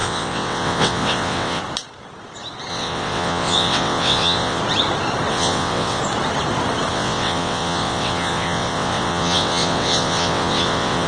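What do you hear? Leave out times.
Small birds giving short, high chirps in woodland over a steady background hiss.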